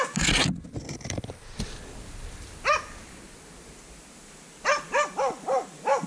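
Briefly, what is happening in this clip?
Hunting dog barking at bay, holding a wild boar.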